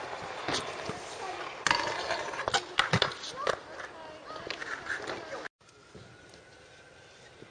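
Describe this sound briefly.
Stunt scooter wheels rolling over skatepark concrete, with several sharp clacks of the scooter hitting the ground and voices in the background.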